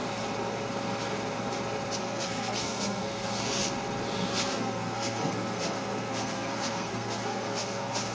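Fine-tipped fudepen brush pen making short inking strokes on glossy photo-quality paper: about fifteen faint, brief swishes scattered irregularly, over a steady faint electrical hum.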